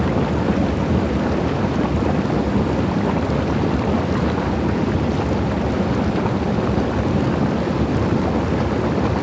Soundscapes > Nature
Ambiance Hot Spring Furnas Caldeiras Loop Stereo 04
Hot Spring - Close/Medium Recording - Loop Recorded at Furnas (Caldeiras), São Miguel. Gear: Sony PCM D100.